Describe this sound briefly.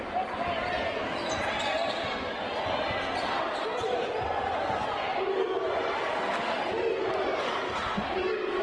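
A basketball being dribbled on a hardwood gym floor, its bounces echoing in the hall, with crowd voices going on throughout.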